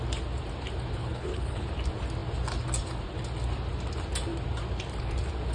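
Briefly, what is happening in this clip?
Eating noises: irregular small clicks and smacks of chewing and hand-eating, over a steady low rumble.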